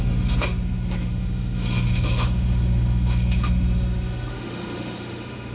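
Aluminium wheel chock on a steel cable clinking and scraping against concrete as it is set at a semi-trailer's tyre, several sharp metallic clinks over the first four seconds. Underneath, the steady low hum of an idling truck engine, which fades away about four and a half seconds in.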